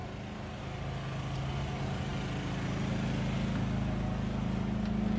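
Steady engine-like motor drone that grows gradually louder, its pitch shifting higher in the second half.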